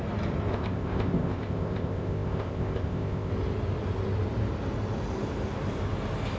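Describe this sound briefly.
Steady rumble of distant city traffic from an elevated highway at night.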